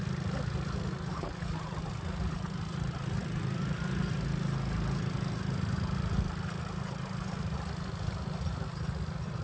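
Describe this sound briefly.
Motorcycle engine running steadily while riding, a continuous low hum.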